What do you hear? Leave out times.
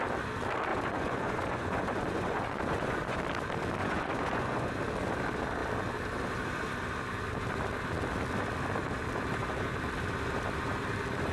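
Snowmobile engine running steadily under way.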